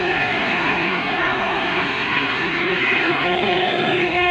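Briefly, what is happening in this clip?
Sawdust-making machine running steadily as it grinds wood into sawdust: a constant mechanical hum of unchanging pitch over a loud rushing noise.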